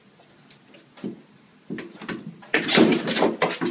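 A corgi puppy's paws and claws knocking and clicking on plastic pet steps as it climbs. A few scattered light knocks come first, then a busier, louder run in the last second and a half.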